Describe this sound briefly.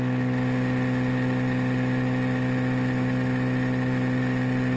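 Suzuki VX800 V-twin engine cruising at a steady motorway speed, heard close through a bike-mounted camera.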